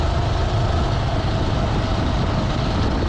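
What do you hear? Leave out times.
Steady rush of wind buffeting the microphone while moving at riding speed, over road noise from tyres rolling on asphalt.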